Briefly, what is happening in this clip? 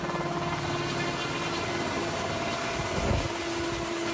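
Ultrasport 496 ultralight helicopter flying overhead, its engine and rotors running steadily, with a constant hum and a thin high whine.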